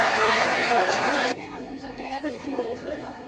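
A crowd of people talking at once, many overlapping voices. About one and a half seconds in, the sound cuts abruptly to a quieter stretch of crowd chatter.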